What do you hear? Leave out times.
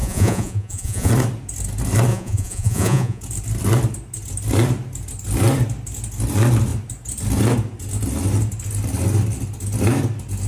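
A classic Chevrolet pickup's engine running at idle with a steady, rhythmic lope.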